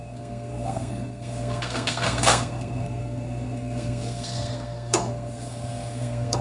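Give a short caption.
Steady low hum with light handling noises: a couple of soft knocks and rustles as a plastic adhesive cable hook is pressed and held against the vending machine's panel.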